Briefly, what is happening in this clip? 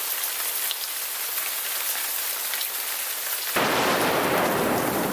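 Heavy rain with thunder: loud rolls of thunder follow one after another, each starting sharply and rumbling away.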